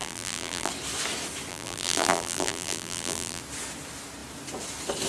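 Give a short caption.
Sheets of paper rustling as they are handled and held up, in a few short bursts.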